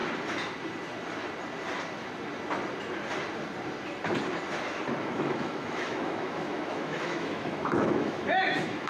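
Duckpin ball rolling down a wooden lane, with a sudden loud crash of pins about seven and a half seconds in. Rumbling bowling-alley noise and background voices run underneath.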